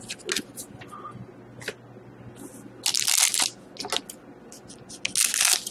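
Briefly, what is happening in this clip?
A foil trading-card pack crinkling and tearing as it is cut open with scissors.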